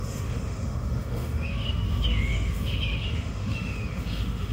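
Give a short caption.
Birds chirping in short repeated phrases, over a steady low background rumble of outdoor noise.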